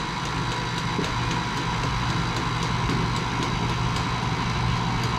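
Electric tilt-head stand mixer running steadily as it beats cookie dough, with a couple of faint ticks.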